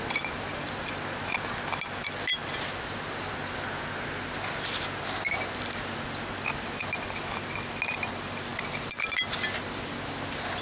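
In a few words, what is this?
awl on tin can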